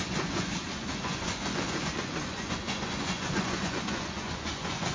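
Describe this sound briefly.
Freight train of tank cars and boxcars rolling past close by: a steady rumble of steel wheels on rail, with a constant run of clicks and clacks over the rail joints.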